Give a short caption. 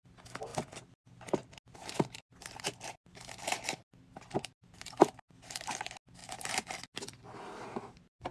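Plastic and paper snack packets crinkling and rustling as they are handled and set into clear acrylic organizer bins, with many short clacks and knocks in quick, uneven succession.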